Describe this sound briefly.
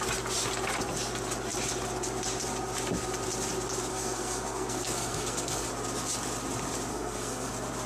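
Young puppies scuffling and tugging at a toy in loose wood shavings: rustling and scratching with scattered sharp clicks.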